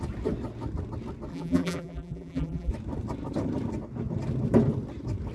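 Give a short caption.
Steady low rumble of wind and water around a small fishing boat at sea.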